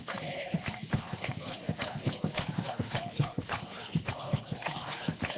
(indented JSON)
{
  "title": "Malecón Maldonado, Iquitos, Peru - thank you Jesus",
  "date": "2001-02-17 19:30:00",
  "description": "Youth with a mission singing for Jesus",
  "latitude": "-3.75",
  "longitude": "-73.24",
  "altitude": "102",
  "timezone": "America/Lima"
}